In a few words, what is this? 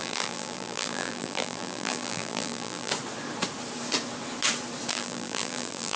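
clicks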